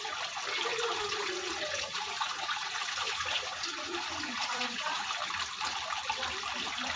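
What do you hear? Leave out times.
Water from a stone water-wall fountain, running down its face and spilling in small streams into the pond below, making a steady, even splashing and trickling.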